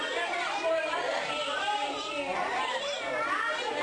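A crowd of young children talking and calling out all at once, a steady babble of overlapping kids' voices.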